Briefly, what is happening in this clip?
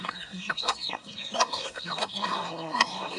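Flock of free-range native chickens clucking as they forage, over a steady din of high chirping.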